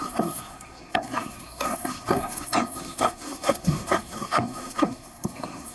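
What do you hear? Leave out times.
Stone roller scraping back and forth on a flat grinding stone (sil), grinding a wet paste of coriander leaves, ginger and green chili.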